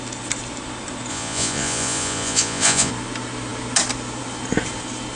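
Four sharp clicks, the first three about two and a half to four seconds in and a fainter one near five seconds, from test gear being handled on a repair bench, over a steady low hum.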